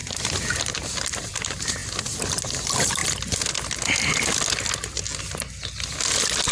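Thin plastic bag crinkling and water sloshing inside it as a hand reaches into the bag of catfish fingerlings. Irregular crackles throughout, busier and louder near the end.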